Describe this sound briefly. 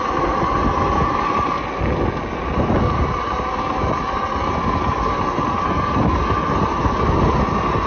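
Talaria electric dirt bike riding along a gravel path: a steady high motor whine over a constant rumble of tyres on gravel.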